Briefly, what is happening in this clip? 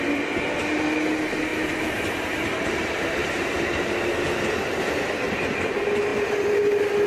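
JR 223 series electric train accelerating.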